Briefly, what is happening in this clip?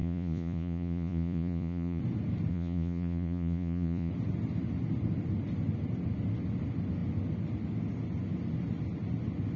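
Steady cabin noise inside an Airbus A320-214 on descent: an even, low rumble of its CFM56 engines and the airflow over the fuselage, heard from a window seat over the wing.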